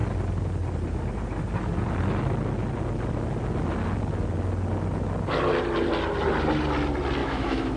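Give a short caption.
Piston-engined propeller aircraft running, a steady engine hum.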